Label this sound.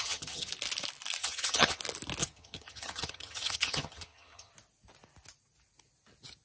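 foil wrapper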